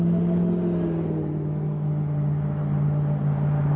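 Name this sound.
traffic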